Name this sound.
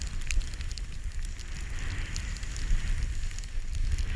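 skiing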